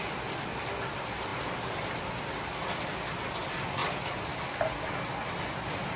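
Heavy rain falling steadily: a dense, even hiss. A couple of light knocks stand out a little past the middle.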